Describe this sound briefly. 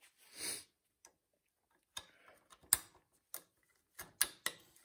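Hand tools and small metal parts being handled on the dumper's frame: irregular clicks, clinks, rattles and short scrapes with brief pauses.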